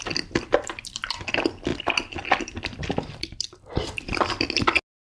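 Close-miked wet slurping and chewing of saucy instant noodles: a dense run of irregular smacks and squelches from the mouth. The sound cuts off suddenly near the end.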